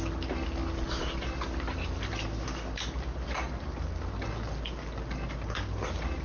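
Eating at the table: noodles slurped and chewed, with scattered light clicks of chopsticks and utensils over a steady low hum. Near the end, a sip through a straw from a drink pouch.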